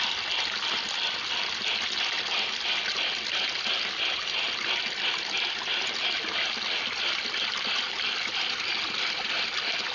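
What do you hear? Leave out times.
Water trickling steadily.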